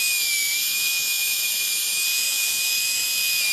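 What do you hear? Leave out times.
Small Katsu quarter-inch trim router running at a high, steady whine as its 2.5 mm bit routes a bow-tie recess in wood. The pitch dips slightly now and then.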